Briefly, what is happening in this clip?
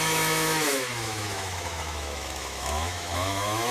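Poulan Pro 25cc two-stroke string trimmer revving up from idle and held at high speed while cutting weeds.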